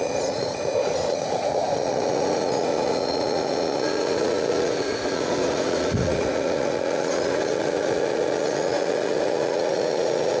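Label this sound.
RC bulldozer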